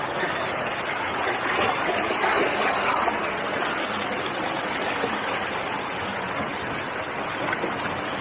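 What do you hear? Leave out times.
River water rushing over rocks in a shallow, fast stretch, a steady loud rush.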